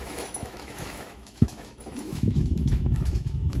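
A cardboard shipping box being opened by hand, with its flaps pulled back and paper packing rustled and pulled out. There is one sharp knock about one and a half seconds in, then a run of low thumps and rustling for the last two seconds.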